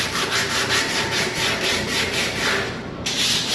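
80-grit sandpaper worked by hand over a fire-damaged go-kart's steel tube frame, quick back-and-forth strokes about four a second. The strokes break off briefly about two and a half seconds in, then start again.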